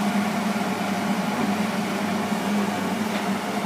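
A steady machine hum with an even hiss throughout, and a single short click just before the end.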